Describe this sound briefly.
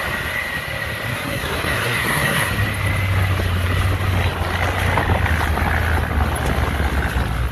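Off-road vehicle engines running over a steady rush of noise.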